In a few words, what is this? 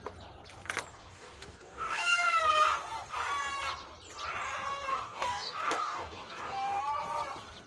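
rooster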